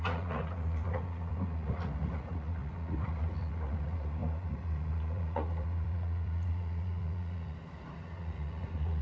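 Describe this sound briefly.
Hitachi excavator's diesel engine running steadily with a low drone at an open-pit sand quarry while it loads a dump truck. Sharp knocks come now and then.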